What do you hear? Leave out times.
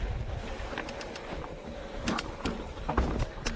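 Mountain bike descending a rough trail: a steady low rumble of tyres on dirt and rock, with frequent sharp clicks and clattering knocks from the bike over the bumps.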